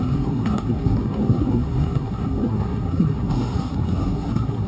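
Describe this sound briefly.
Steady low rumble of wind and road vibration picked up by a handlebar-mounted GoPro Hero 2 as the bicycle rolls over wet pavement.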